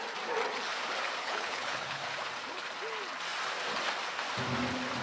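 Pool water splashing and churning as a polar bear thrashes with a floating plastic tub. A low steady hum starts about four and a half seconds in.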